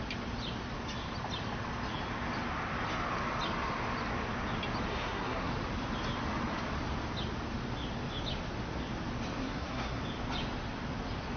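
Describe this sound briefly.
Road traffic passing on a street: a steady background with two vehicles swelling past and fading, and a low steady hum. A few sharp clicks and taps of tools and a can being handled stand out over it.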